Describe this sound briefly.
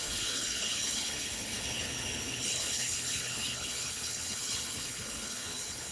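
Grizzly table saw running, its blade trimming the edge of an end-grain hardwood cutting board pushed through on a crosscut sled.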